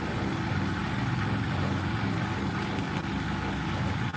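A machine running with a steady low hum and an even drone, unchanged throughout.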